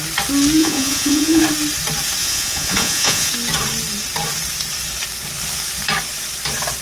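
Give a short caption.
Broccoli, cauliflower and carrots sizzling as they stir-fry in a pan, with a metal ladle scraping and clinking against the pan.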